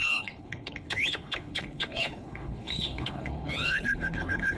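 Indian ringneck parrot (rose-ringed parakeet) calling: a quick series of short, sharp, high chirps and screeches with rising and falling pitch, then a longer call held on one pitch near the end.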